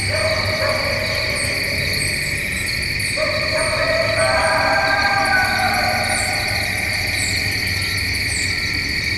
Edward G Bevan Fish and Wildlife Management Area, Millville, NJ, USA - distant coyote
A coyote soloed in the distance as I observed the Perseid meteor shower. (fostex fr-2le; at3032)